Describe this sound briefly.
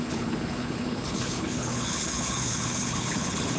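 Diesel locomotive engines running steadily with a low hum, while the air brakes hiss in three spells.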